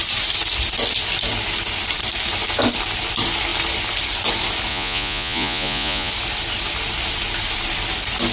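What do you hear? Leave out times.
Pea pakodas deep-frying in hot oil in a steel kadai.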